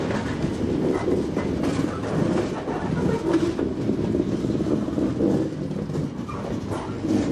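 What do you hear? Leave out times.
Freight train moving slowly past, its railcar wheels clacking over the rail joints while the diesel locomotives run.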